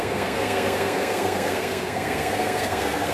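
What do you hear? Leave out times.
EuroNASCAR stock cars' V8 engines racing past on the main straight, one car after another, a loud continuous engine sound.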